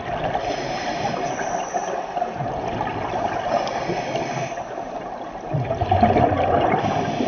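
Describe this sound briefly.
Scuba divers breathing underwater through their regulators.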